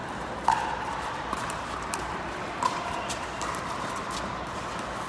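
Pickleball rally: paddles striking the hollow plastic ball with sharp, ringing pops, the loudest about half a second in and another about halfway through, with lighter clicks between, over steady background noise.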